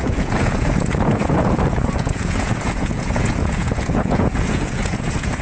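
Wind buffeting the microphone: a steady, rough noise, heaviest in the deep range.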